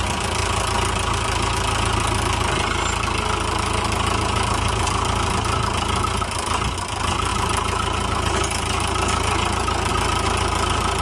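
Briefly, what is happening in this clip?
Tractor engine running steadily under load as the rear wheels turn in deep mud and the tractor works itself free.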